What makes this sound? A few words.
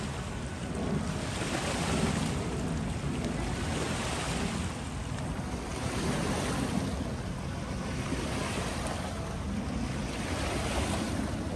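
waves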